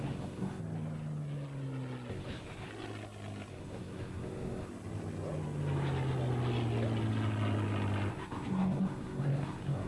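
Packard Merlin V-12 engines of P-51D Mustang fighters droning as the planes fly past, the pitch dropping as each one goes by, several times over.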